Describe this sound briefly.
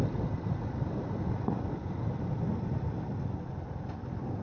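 Onboard sound of a motorcycle riding along an open road: the engine running under a steady, rumbling wind rush on the microphone.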